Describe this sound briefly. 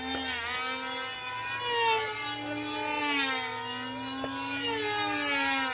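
Two radio-controlled combat model airplanes' small engines buzzing at high pitch, the two tones overlapping and rising and falling as the planes dive, turn and pass.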